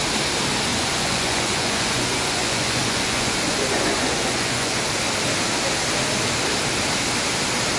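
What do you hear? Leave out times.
Indoor artificial waterfall: a thin curtain of water falling from a high roof through foliage, making a steady, even hiss of splashing water.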